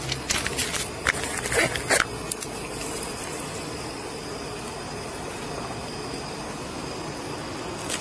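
Rustling and several sharp clicks as clothing and hands brush a body-worn camera's microphone in the first couple of seconds, then a steady background hum.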